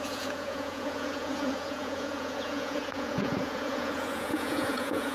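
Honey bees from an opened hive buzzing in a steady hum, with one sharp click about three seconds in and a few fainter clicks near the end.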